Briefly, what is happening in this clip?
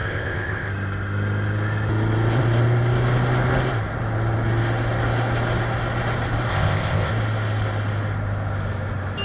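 Suzuki Hayabusa's inline-four engine pulling under way.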